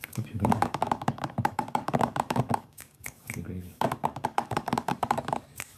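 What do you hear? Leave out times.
Fast, aggressive ASMR trigger sounds close to the microphone: rapid mouth sounds and hand movements, a dense stream of quick clicks and taps with short wordless vocal stretches in between.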